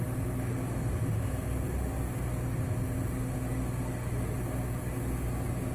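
TIG welding arc running steadily on carbon steel pipe: an even electrical hum with a soft hiss.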